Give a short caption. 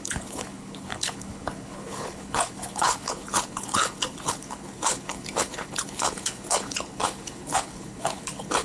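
Close-miked eating of cold spicy yeolmu bibim-guksu noodles: steady chewing and crunching, with a constant stream of quick wet mouth clicks.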